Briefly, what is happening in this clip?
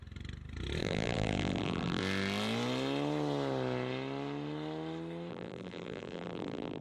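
Land Rover Defender P300's 2.0-litre turbocharged four-cylinder, through a Fi valvetronic cat-back and 200-cell downpipe with the valves open, accelerating hard. The engine note falls from a rev.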